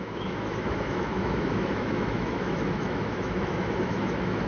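Pen writing digits on notebook paper, scratching lightly over a steady background hiss.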